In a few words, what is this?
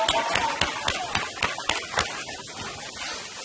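hand clapping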